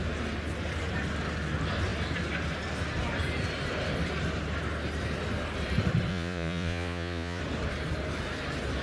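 Horse cantering on a grass show-jumping course under a murmur of spectators' voices and a steady low rumble, with a short cluster of heavier hoof thuds about five and a half seconds in.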